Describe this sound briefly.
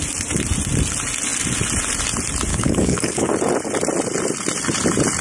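Water rushing and splashing out of the outlet pipe of a compressed-air borewell pump, a continuous noisy rush that surges unevenly.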